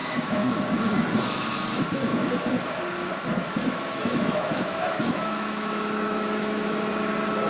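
Sign-shop machines running: a large-format printer and a vinyl cutter plotter at work, giving an uneven mechanical clatter. About halfway through, a steady motor hum sets in.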